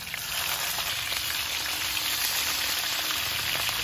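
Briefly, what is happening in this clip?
A whole fish frying in hot oil in a pan.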